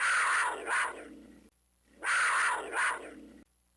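Black panther roar: a loud, rasping two-part snarl, a long rasp then a shorter one, repeated about every two seconds.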